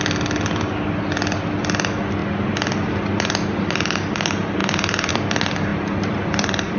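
A 300 W DAHAN laser welding machine firing in short, rapid buzzing bursts at the weld, about two a second at irregular spacing, over a steady low hum from the machine.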